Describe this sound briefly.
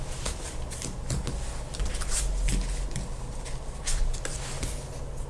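Oracle cards being handled and shuffled: a quick, irregular run of card flicks and taps.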